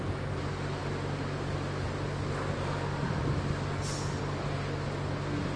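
Steady low hum with a hiss over it, and one brief high hissing sound about three and a half seconds in.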